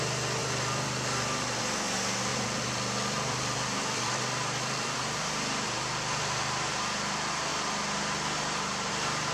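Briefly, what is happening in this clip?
Small gas engine of a twin-pad floor-cleaning machine running steadily while it spray cleans a tile floor. Its note wavers slightly as the machine is pushed along.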